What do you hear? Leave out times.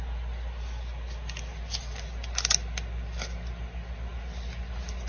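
Clear plastic card sleeves rustling and scraping faintly as trading cards are slid into them.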